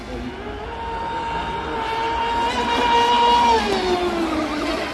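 Motor of an RC racing boat running at speed on the water, with a steady pitch that grows louder and then drops about four seconds in as the boat goes by.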